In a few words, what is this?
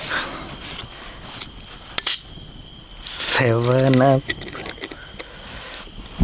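footsteps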